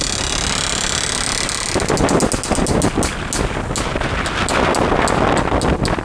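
Izh-56 motorcycle's single-cylinder two-stroke engine running a short way ahead, heard from a following car over wind and road noise. From about one and a half seconds in there is a run of irregular sharp crackles, a few a second.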